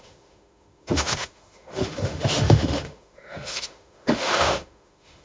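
Cardboard box and its paper packing being handled, rustling and scraping in several short bursts.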